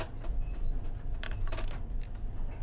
Żabikowska, Luboń, poland - working on the doors
two men working on the door in the train.
2 x dpa 6060 mics.
województwo wielkopolskie, Polska, 29 June 2022